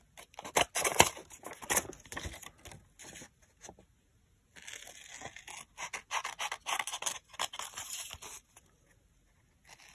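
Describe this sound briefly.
Scissors cutting through a brown paper bag and book page: runs of quick snips, broken by a few short pauses.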